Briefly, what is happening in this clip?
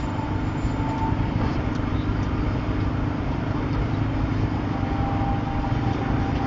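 A steady low mechanical hum over a constant wash of city street noise, with a faint thin whine now and then.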